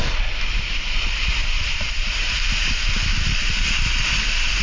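Wind buffeting the camera microphone in loud, gusty low thumps, over a steady hiss of waves washing on the shore.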